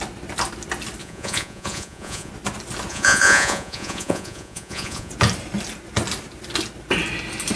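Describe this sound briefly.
Spatula stirring chicken pieces in a thick yogurt marinade inside a stainless steel mixing bowl: irregular scraping and clinking against the metal, with a few louder clanks.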